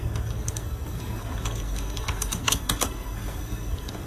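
Keystrokes on a computer keyboard: a scatter of light clicks, more of them in the second half, over a faint steady low hum.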